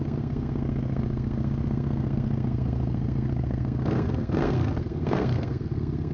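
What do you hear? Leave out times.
Motorcycle engines running.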